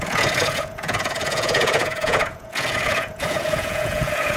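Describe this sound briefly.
Wood lathe running while a hand-held turning tool cuts into a spinning wooden cylinder: a steady motor hum under the scraping of the tool on the wood.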